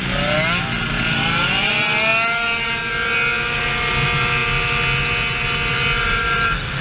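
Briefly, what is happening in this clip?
Tuned 70cc two-stroke Minarelli scooter engine (2Fast cylinder, HK expansion exhaust) at racing revs, its pitch climbing in long rising sweeps and holding high.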